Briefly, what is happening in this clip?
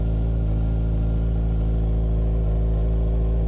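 Kawasaki Z1000's inline-four engine idling steadily.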